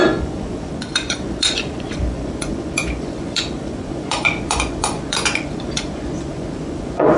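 A spoon clinking and scraping against a glass measuring cup and container as thick aloe vera gel is scooped out, in scattered light taps. There is a louder knock near the end.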